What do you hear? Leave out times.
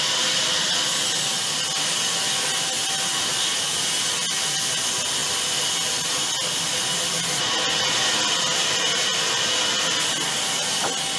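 Large sawmill band saw running steadily while a log is pushed through the blade by hand, the cut giving a constant, high hissing noise.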